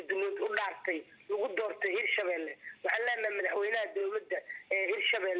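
Speech only: a woman talking steadily in Somali, the voice thin and phone-like.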